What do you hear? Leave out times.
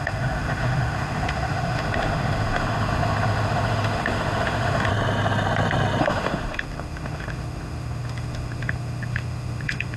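Underwater sound picked up by a GoPro in its waterproof housing: a steady low hum with scattered sharp clicks.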